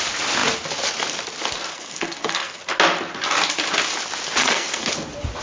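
Plastic bags crinkling and rustling as they are handled and rummaged through, with one sharp click about two and a half seconds in.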